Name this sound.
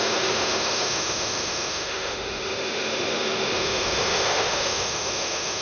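belt grinder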